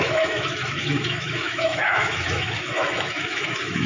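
Steady running-water noise, such as aquarium water or aeration, with a short louder sound about two seconds in.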